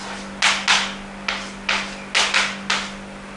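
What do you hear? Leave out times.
Chalk tapping and scraping on a chalkboard as digits are written: about a dozen sharp, irregular taps, each trailing off briefly.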